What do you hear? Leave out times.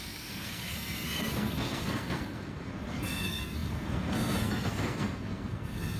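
Double-stack intermodal well cars rolling past: a loud, steady rumble of steel wheels on rail, with clicking and high-pitched wheel squeals that come and go.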